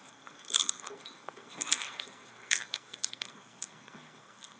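Someone crunching and chewing food close to the microphone: three sharp crunches within the first three seconds, then a few fainter ones.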